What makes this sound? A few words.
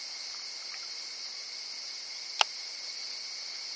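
insects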